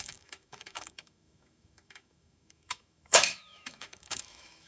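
A .177 Benjamin Summit break-barrel air rifle firing once: a single loud, sharp crack a little over three seconds in, among lighter clicks and knocks from handling the gun.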